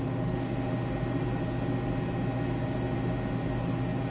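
Steady low hum and hiss of room tone, unchanging, with no other sound.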